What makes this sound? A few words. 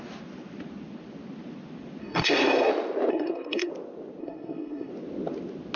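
revolver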